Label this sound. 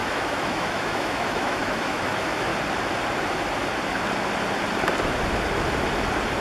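creek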